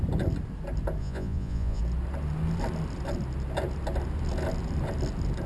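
A vehicle running over rough ground: a steady low rumble with irregular clicks and rattles throughout.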